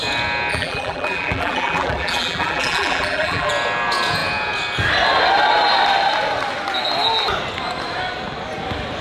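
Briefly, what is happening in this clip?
Basketball game sound on a hardwood gym court: a ball being dribbled, sneakers squeaking, and players and spectators calling out.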